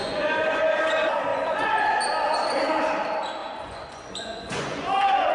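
Live sound of an indoor basketball game in a gym: players' shouts and calls echo round the hall, with the ball bouncing on the wooden court and a few sharp knocks near the end.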